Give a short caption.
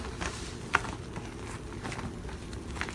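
Clear plastic binder sleeve pages crinkling as they are handled and turned, with several short, sharp crackles.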